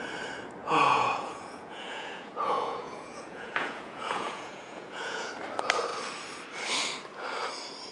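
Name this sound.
breathing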